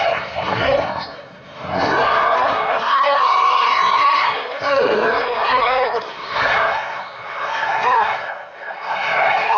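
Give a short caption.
Crowd noise in a basketball gym: many spectators shouting and cheering at once, swelling and fading, with two brief dips.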